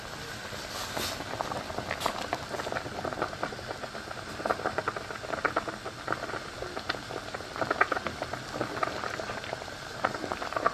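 A pot of catfish pepper soup boiling, with a steady run of small, irregular bubbling pops.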